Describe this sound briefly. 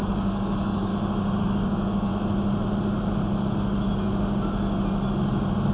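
Steady low drone of a stopped vehicle's engine idling, heard from inside the cab, with a constant low hum throughout.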